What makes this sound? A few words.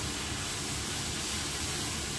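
frying food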